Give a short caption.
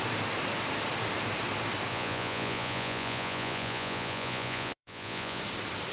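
Heavy rain falling, a steady loud hiss.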